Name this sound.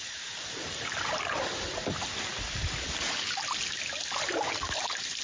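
water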